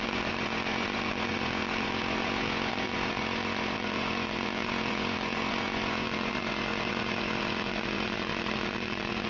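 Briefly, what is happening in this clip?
Riding lawn mower engine running steadily.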